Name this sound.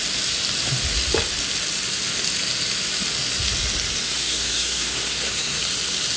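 frying food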